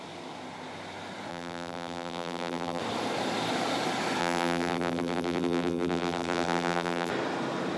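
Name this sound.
diesel train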